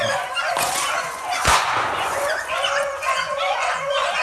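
A pack of beagles baying and yelping continuously as they run a rabbit. A single gunshot cracks about one and a half seconds in, with a short echo after it.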